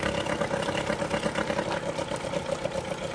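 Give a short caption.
1991 Evinrude 3 hp twin-cylinder two-stroke outboard running steadily after a cold start following ten years in storage.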